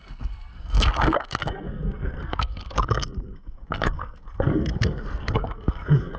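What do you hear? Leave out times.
Water sloshing and gurgling around a submerged microphone, with irregular splashes and knocks from swimming near the surface.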